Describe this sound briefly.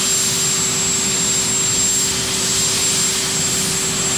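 Aircraft turbine engines running: a steady, loud rush of engine noise with a constant droning tone, unchanging throughout.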